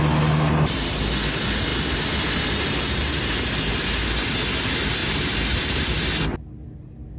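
Airbrush spraying paint: a steady, high hiss of air and paint mist, with a brief break about half a second in, then cutting off suddenly near the end.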